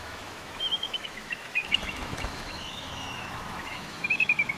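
Bald eagles calling: short runs of high, rapid piping notes, the loudest a quick series of about six notes near the end, over a faint steady hiss.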